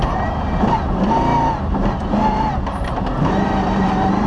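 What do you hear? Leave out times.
Off-road rally car's engine heard from inside the cabin, its revs climbing and dropping as it is driven hard along a dirt track, with occasional knocks from the car.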